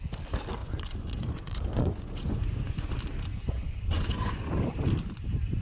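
Mountain bike, a Radon Swoop 170, ridden down a dirt trail covered in dry leaves, heard from a camera mounted on the rider: tyres rolling over dirt and leaves, with frequent clicks and clacks from the bike and wind on the microphone.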